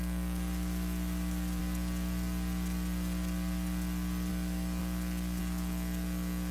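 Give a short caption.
Steady electrical mains hum with a constant hiss underneath, unchanging throughout.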